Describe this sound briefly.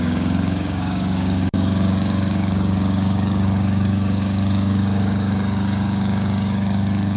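Tractor diesel engine straining at high revs under heavy load in a tochan tractor tug-of-war.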